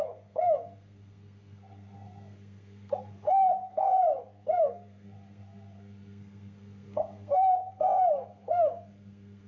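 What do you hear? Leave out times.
Spotted dove (tekukur) cooing.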